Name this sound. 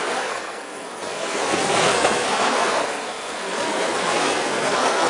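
waves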